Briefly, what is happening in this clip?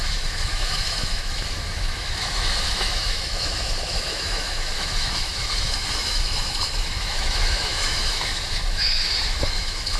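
Steady wind rumbling on the microphone, with sea waves washing against the breakwater.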